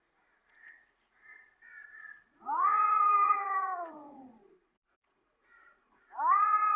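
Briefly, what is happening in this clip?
Domestic cats yowling at each other in a standoff.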